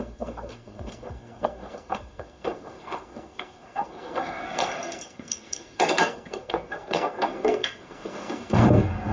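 A benchtop drill press being shifted and set down on an MDF cabinet top: its metal base knocks and slides on the board. A heavy thud just before the end is the loudest sound.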